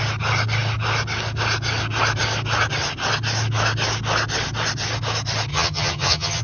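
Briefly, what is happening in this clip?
Yucca spindle spun fast back and forth between the palms in the notch of a yucca hearth board: a dry wood-on-wood rubbing made of rapid even strokes.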